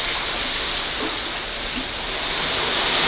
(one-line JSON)
{"title": "橋仔村, Beigan Township - Waves and Tide", "date": "2014-10-15 13:03:00", "description": "Below the house, Sound of the waves, Small fishing village", "latitude": "26.23", "longitude": "119.99", "altitude": "17", "timezone": "Asia/Taipei"}